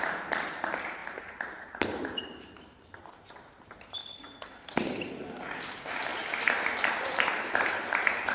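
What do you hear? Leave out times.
Table tennis play in a sports hall.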